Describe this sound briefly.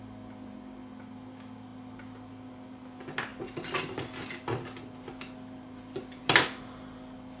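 Small clatters and taps of soldering tools being handled on a workbench: the soldering iron and a spool of solder picked up and set down during a touch-up of an LED joint.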